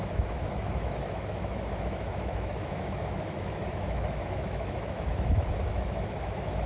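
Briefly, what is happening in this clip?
Steady low rumbling background noise with no clear pitch.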